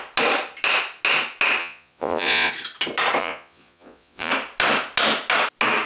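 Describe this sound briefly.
Hand woodworking on a chisel handle.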